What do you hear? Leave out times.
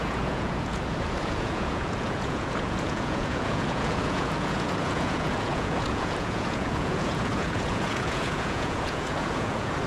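Sea water sloshing and washing against rock cliffs around a sea kayak, with splashes from paddle strokes and wind on the microphone.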